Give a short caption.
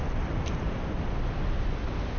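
Surf washing onto a sandy beach, with wind buffeting the microphone: a steady rush of noise, heaviest at the low end.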